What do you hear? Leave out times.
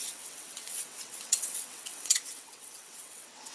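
Helicoil wire thread insert being wound into a tapped hole in an aluminium casting with a hand insertion tool: small, scattered metallic clicks and scrapes.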